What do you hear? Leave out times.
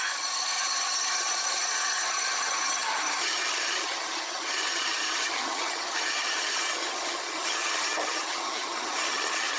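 Five-axis CNC machining center at work.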